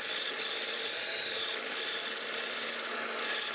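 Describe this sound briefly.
Electric hand blender with a whisk attachment running steadily, beating eggs into creamed butter and sugar for cake batter.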